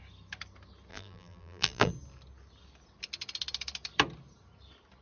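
Click-type torque wrench on cylinder head bolts, first tightening pass to 30 Nm. A few light knocks and a loud click as the socket and wrench are set on a bolt, then a quick run of ratchet clicks a little past three seconds in. A single sharp click follows just after, as the wrench reaches its set torque.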